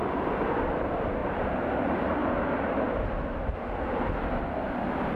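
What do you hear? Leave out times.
Airbus A321-211 jet engines (CFM56-5B) running at takeoff power through the takeoff roll up to liftoff.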